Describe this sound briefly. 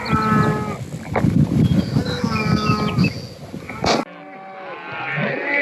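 Hereford and Angus beef cows and calves mooing, one call at a time, over a low rumble of wind on the microphone.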